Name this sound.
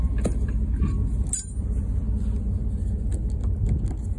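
trailer hitch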